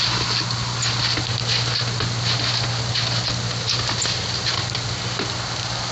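Scattered, irregular light ticks and taps, several a second, over a steady low hum.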